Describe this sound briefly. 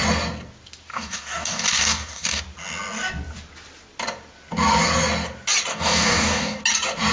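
A steel double chisel bit file being pushed by hand across a chainsaw chain's cutter, square-grinding the tooth.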